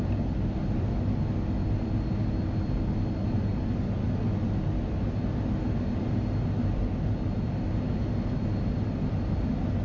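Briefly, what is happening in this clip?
Boeing 757's jet engines running at taxi idle, heard inside the cabin as a steady low rumble with a faint steady high whine.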